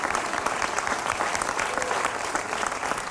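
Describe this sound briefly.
An audience applauding: many hands clapping at an even level.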